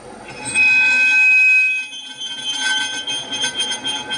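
Twist drill bit cutting into duplex stainless steel at very slow speed under constant feed pressure, squealing with several high tones. The squeal starts about half a second in and is loudest for the next second and a half, then turns into a rapid pulsing squeal, several pulses a second.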